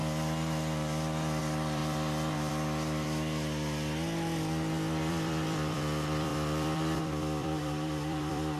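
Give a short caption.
Power ice auger running steadily as its spiral bit drills a hole through lake ice.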